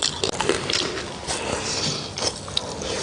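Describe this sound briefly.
Eating sounds of a person biting and chewing food off a skewer.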